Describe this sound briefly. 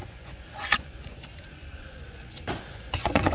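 Scattered plastic clicks and knocks as an Audi S5 heater blower motor is worked back into its housing under the dashboard by hand, over a low steady rumble.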